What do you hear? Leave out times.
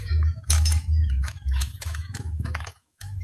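Irregular small clicks and light metallic taps from hands handling wiring, a ring terminal and tools at a car battery terminal, with a few dull bumps.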